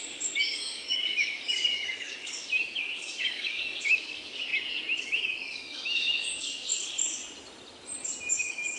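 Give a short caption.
Small birds chirping and calling all through, a dense, busy mix of short high chirps.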